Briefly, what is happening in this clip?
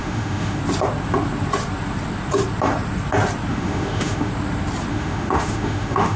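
Stiff potato-and-wheat-flour dough being kneaded by hand in a glass bowl: irregular knocks as the dough is pushed and pressed against the bowl, about ten of them.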